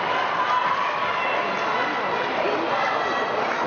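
Spectators in a large indoor track arena shouting and calling out over a steady, echoing crowd hubbub during a race.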